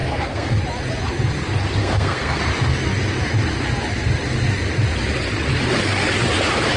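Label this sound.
waves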